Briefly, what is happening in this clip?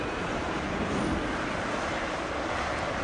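Boeing 777 airliner's jet engines rumbling steadily as it lands and rolls out along the runway.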